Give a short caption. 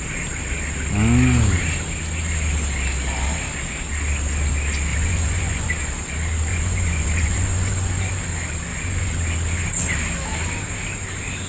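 Jungle riverbank wildlife chorus: a steady high-pitched insect drone over a dense, rapid chirping of small animals.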